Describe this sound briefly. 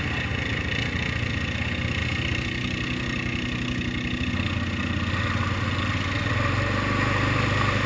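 ATV engine running as the quad rides along.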